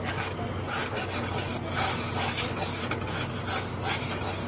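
A spatula scraping and stirring dry flour around a hot cast-iron skillet in repeated, irregular rasping strokes, the flour toasting and starting to brown for a roux. A steady low hum runs underneath.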